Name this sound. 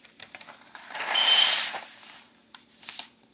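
plastic pouch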